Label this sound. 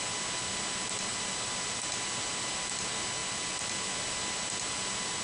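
computer mouse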